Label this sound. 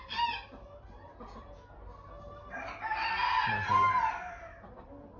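rooster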